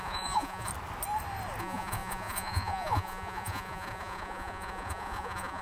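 Basset Griffon Vendéen hound yipping and whining in play: three short cries, each falling in pitch, in the first half, over a steady low background rumble.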